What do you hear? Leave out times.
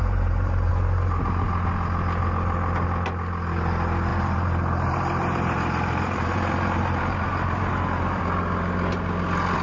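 A Cummins 5.9-litre inline-six turbodiesel in a 1999 Dodge Ram 2500, idling steadily.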